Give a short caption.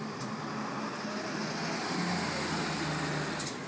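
Street traffic passing close: a large tour bus drives by, its engine and tyre noise swelling to a peak and easing off.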